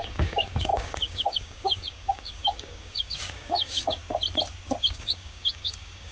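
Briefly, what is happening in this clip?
Newly hatched chicks peeping in short, high, quick notes, over soft low clucking from a broody hen.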